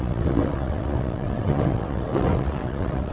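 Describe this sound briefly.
Hankyu 7000 series electric train running and speeding up.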